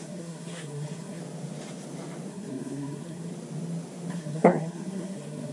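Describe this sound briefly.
Handling sounds as a gear lube pump's threaded plastic fitting is screwed into the drain hole of an outboard's lower unit.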